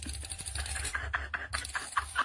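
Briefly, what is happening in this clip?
Plastic comb scraping over a cat's fur in quick repeated strokes.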